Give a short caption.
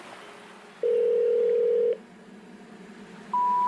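Telephone call-progress tones.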